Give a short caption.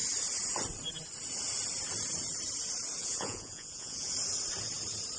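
Automatic KN95 mask-making line running: a steady high hiss over a low machine rumble.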